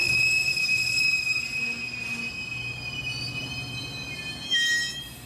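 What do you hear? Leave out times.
Metra commuter train pulling into the station.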